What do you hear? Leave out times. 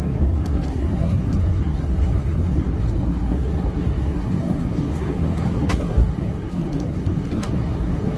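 Inside the cabin of an Airbus A320 rolling out on the runway after landing.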